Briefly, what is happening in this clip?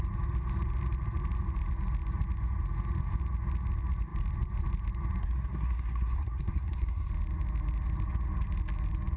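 Honda Foreman ATV's single-cylinder four-stroke engine running under way, its pitch drifting slowly up and down with speed, under heavy wind rumble on the front-mounted camera's microphone.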